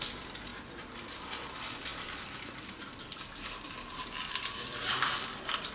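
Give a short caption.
Paper casing of an aerial firework shell crackling and tearing as its two halves are pulled apart by hand, with loose granular contents pattering into a ceramic bowl. Mostly scattered small crackles.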